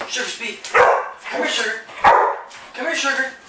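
Pit bull-type pet dog barking: two sharp, loud barks about a second and a half apart, with quieter vocal sounds between and after them.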